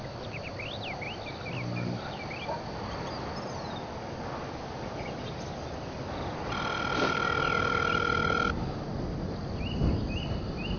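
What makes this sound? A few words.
phone ringback tone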